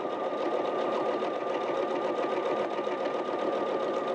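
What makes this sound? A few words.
sewing machine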